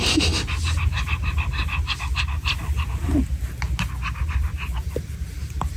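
White Pomeranian panting faintly while being petted, with a few faint clicks.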